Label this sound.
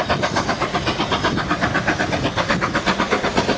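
steam locomotive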